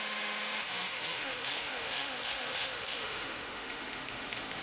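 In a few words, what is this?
chainsaw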